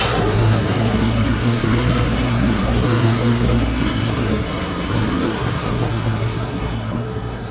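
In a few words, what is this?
vehicle engine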